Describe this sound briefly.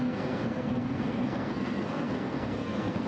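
BNSF intermodal freight train's double-stack container cars and trailer flatcars rolling past close by: a steady, loud rumble of steel wheels on the rails with a low steady tone running through it.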